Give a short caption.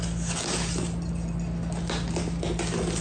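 Handling of a cardboard box with a few light taps and knocks.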